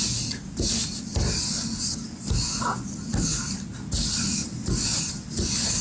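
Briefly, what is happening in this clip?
Wooden rolling pin rolling out soft yeast dough on a silicone pastry mat: quiet, irregular rubbing strokes with scattered light clicks and knocks.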